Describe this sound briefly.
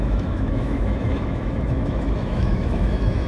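Steady low rumble of a car driving along a paved road, engine and tyre noise heard from inside the vehicle.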